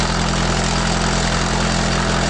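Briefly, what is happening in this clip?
A 45 hp utility tractor's engine runs steadily under the seat while the tractor drives along carrying a round hay bale on its front loader.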